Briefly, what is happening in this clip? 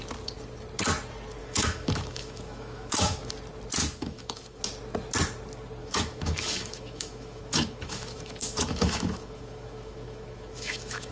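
Clear slime with glitter and sequins being pressed and squeezed by hand, giving off irregular sharp clicks and pops from trapped air, some in quick clusters. A faint steady hum runs underneath.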